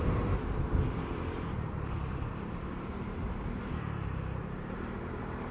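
Lexmoto Aura 125cc scooter under way at a steady speed: its single-cylinder four-stroke engine running under a steady low rumble of wind and road noise.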